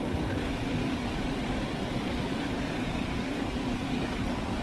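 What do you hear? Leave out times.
Murray Kilowatt's 6.5 hp Tecumseh single-cylinder engine running at a steady speed under way, with its governor removed, over a dense low rumble.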